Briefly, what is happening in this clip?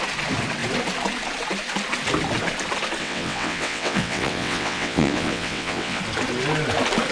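Water running down a rock chute into a pool at its foot, a steady hiss and splash with faint voices.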